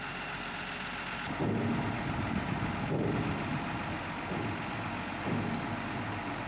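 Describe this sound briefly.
Tractor engine running steadily at idle.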